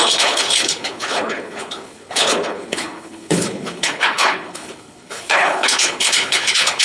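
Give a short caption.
Bursts of sharp metal clanks and rattles, coming in several clusters, as a long metal bed strip is handled and knocked against the steel crossmembers of a pickup bed while its bolt holes are lined up.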